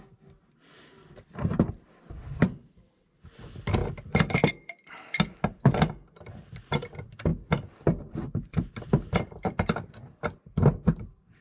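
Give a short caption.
Irregular metallic knocks, clicks and clanks of a wrench working a new gas valve onto threaded gas pipe.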